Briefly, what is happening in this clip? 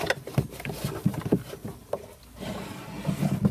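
Handling noise from a phone held close to a plush toy: scattered knocks and rustling.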